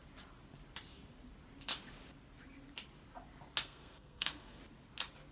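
Dog nail clippers snipping through the dog's nails: about nine sharp, short clicks, irregularly spaced, roughly one every half second to a second.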